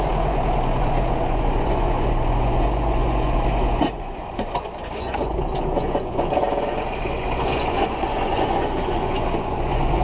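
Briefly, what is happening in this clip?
Ursus 914 tractor's diesel engine running steadily.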